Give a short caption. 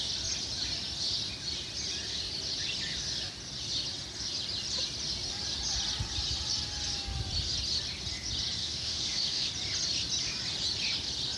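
Many small birds chirping together in a dense, steady chorus over a low background rumble.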